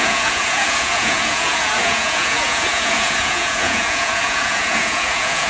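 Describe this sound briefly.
Steady hiss of steam from LNER A4 Pacific locomotive 60009, heard close beside its boiler as it moves slowly along the line.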